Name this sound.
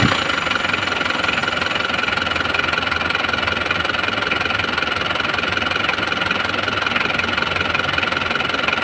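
car engine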